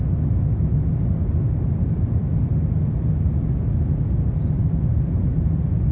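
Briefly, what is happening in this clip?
Airbus A350 cabin noise on approach with the landing gear down: a steady low rumble with a softer hiss above it. Two brief sharp knocks cut through it.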